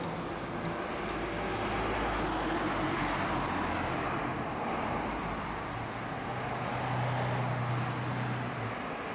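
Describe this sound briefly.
Road traffic: several vehicles pass one after another on the street, the noise swelling and fading, with a low engine hum as one goes by.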